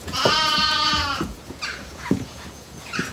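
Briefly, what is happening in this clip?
Zwartbles lambs bleating.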